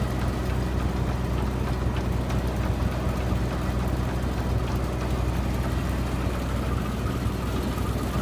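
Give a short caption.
Yanmar combine harvester's diesel engine running steadily at an even speed, a constant low hum with mechanical clatter on top.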